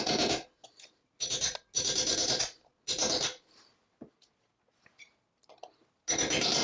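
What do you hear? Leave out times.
Screws being driven into a chainsaw's metal housing with a screwdriver.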